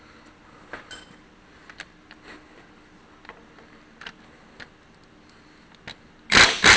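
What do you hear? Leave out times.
Hand tools clinking and scraping on metal while working bolts on a tractor.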